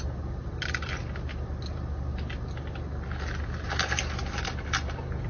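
Iced coffee drink sipped through a straw from a plastic cup, with small clicks and rattles of ice and plastic as the cup is handled, over a steady low hum in a car cabin.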